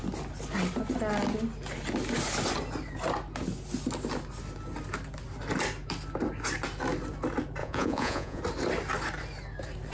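Paperboard gift boxes being handled and opened, with scattered light taps and scrapes as the lid comes off and the inner box is lifted.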